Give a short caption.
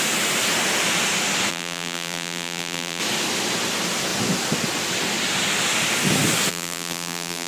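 Chitrakoot Falls, the Indravati River's broad waterfall, giving a steady, loud rush of falling water.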